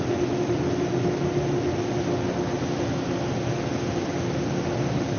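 Steady drone of running plant machinery in a boiler house, a constant hum with a faint high whine.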